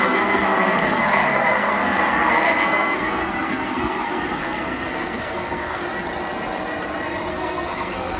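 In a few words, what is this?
model train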